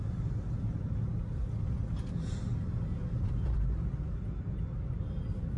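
Steady low road-and-engine rumble heard from inside a moving car's cabin, with a brief heavier thump about three and a half seconds in.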